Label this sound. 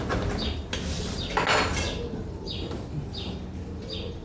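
bird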